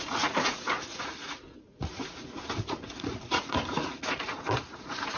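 Hands handling parts packaging: plastic bags and cardboard rustling and crinkling in irregular small clicks, with two sharp knocks about three and a half and four and a half seconds in.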